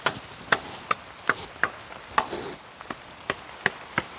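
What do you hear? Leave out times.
Dry wood being chopped by hand.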